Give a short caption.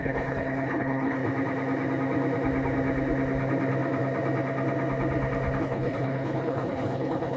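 Stepper motors of a homemade CNC router driving the gantry along its Y axis at a constant 1680 mm/min feed: a steady mechanical hum and whine of unchanging pitch.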